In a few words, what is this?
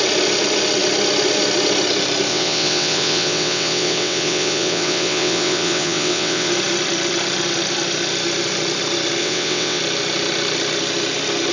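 car engine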